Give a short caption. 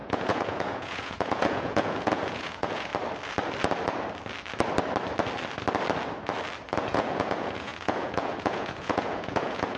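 Aerial fireworks bursting and crackling in a rapid, nearly continuous barrage, broken by a few short lulls.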